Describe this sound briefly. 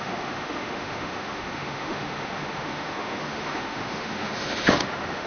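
Water running steadily in a small open irrigation channel, an even rushing noise throughout.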